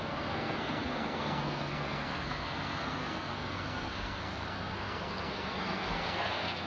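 Steady vehicle engine and road noise with a low hum, as passing traffic goes by.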